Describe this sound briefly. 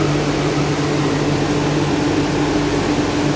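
MTR Kwun Tong Line Q-Train standing at a station: a steady hum of its on-board equipment, with two constant low tones over a soft rushing noise.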